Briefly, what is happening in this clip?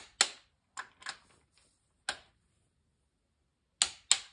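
Click-type torque wrench clicking as ARP rod bolts on a 440 Mopar V8's connecting rods reach 50 ft-lbs: a series of sharp clicks, several in quick pairs, with short pauses between.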